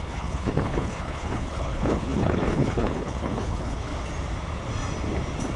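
Freight train cars rolling past, wheels clattering on the rails, loudest between one and a half and two and a half seconds in.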